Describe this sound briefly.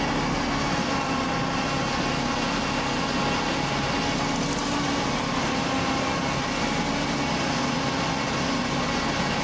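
Concrete mixer truck's diesel engine running steadily while its mixing drum turns: a constant, unbroken drone with several steady tones.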